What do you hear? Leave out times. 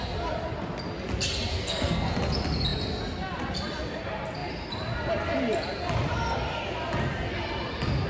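A ball bouncing repeatedly on a gym floor during a school game, with players' and spectators' voices echoing in a large hall.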